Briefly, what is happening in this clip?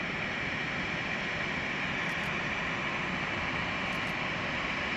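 A Boeing 737-800's CFM56-7B turbofan engines at taxi power: a steady jet whine over a broad rush. The sound grows gradually louder as the airliner taxis closer.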